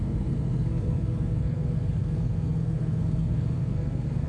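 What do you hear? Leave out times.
Cessna T206's turbocharged six-cylinder engine and propeller running at low landing power, heard from inside the cockpit.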